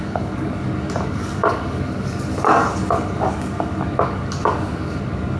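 Fresh basil leaves being plucked off a potted plant one at a time: a string of small, sharp snaps, about nine in all at uneven intervals, the loudest a little under halfway through.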